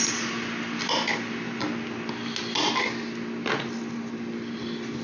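A kitchen knife striking a cutting board in separate strokes about once a second, trimming the ends off green beans, over a steady low hum.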